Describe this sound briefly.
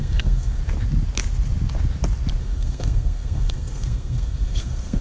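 Footsteps on a forest trail: irregular, scattered crunches of leaf litter and twigs underfoot, over a steady low rumble on the microphone.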